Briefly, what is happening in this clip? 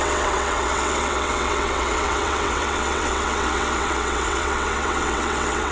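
Diesel engine of a Case 1107 EX vibratory soil compactor running steadily as it works an earth embankment.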